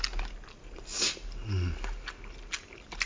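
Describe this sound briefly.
A person eating jjamppong noodle soup.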